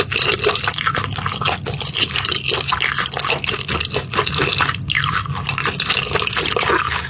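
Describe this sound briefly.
Close-miked chewing of spicy sauced scallops.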